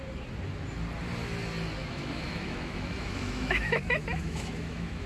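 Road traffic passing close by: a steady low rumble of car engines and tyres, with a few short, sharp higher sounds about three and a half seconds in.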